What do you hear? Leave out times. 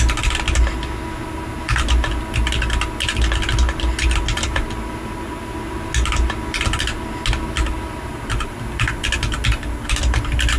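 Typing on a BM43 40% mechanical keyboard fitted with Ms Piggy switches.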